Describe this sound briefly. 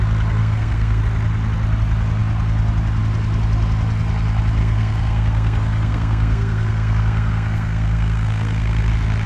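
Bell UH-1D helicopter running on the ground, its two-blade main rotor turning with a fast, even low beat over a steady turbine hum.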